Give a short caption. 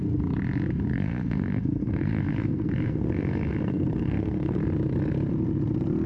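Trail motorcycle engine running under throttle.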